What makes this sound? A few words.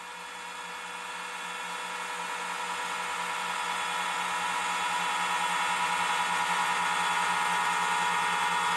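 drone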